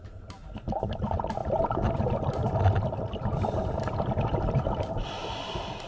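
Underwater sound of a scuba diver's exhaled breath bubbling out. It is a long, rough, gurgling rumble that swells about half a second in, with a few sharper surges near the end.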